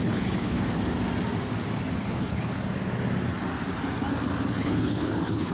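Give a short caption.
Steady highway traffic: engines and tyre noise of passing cars and a pickup truck.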